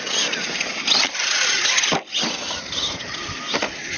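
R/C monster truck driving on dirt, its motor and drivetrain whining in several quick rising and falling bursts as the throttle is blipped.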